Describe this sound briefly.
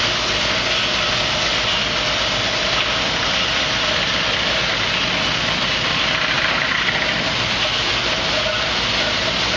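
Steady, unbroken din of sawmill machinery running together: a Wood-Mizer LT50 band sawmill and an edger working rough oak.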